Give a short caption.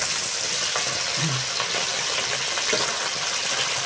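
Whole fish frying in hot oil in a metal wok.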